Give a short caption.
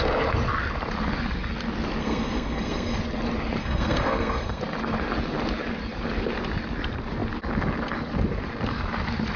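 Mountain bike riding fast down dirt singletrack: wind rushing over the camera microphone, with the bike's rolling rumble and a few sharp knocks and rattles.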